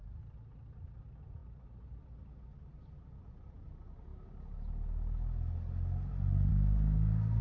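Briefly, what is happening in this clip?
A train gives a short, sharp toot.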